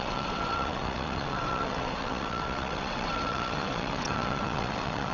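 Vehicle reversing alarm beeping, one steady high tone about once a second, over steady background noise.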